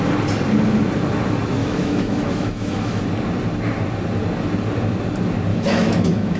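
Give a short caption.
Steady low mechanical hum of a KONE inclined elevator running and arriving.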